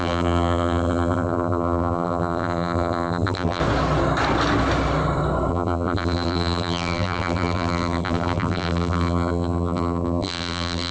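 Caterpillar 312 hydraulic excavator's diesel engine running steadily as it swings its boom and works the bucket, with several sharp metal clanks and a brief high squeal that falls in pitch midway. Near the end the bucket scrapes into the sandy soil.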